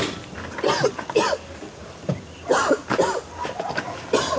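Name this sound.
cough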